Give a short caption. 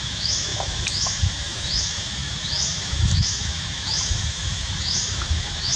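Forest ambience.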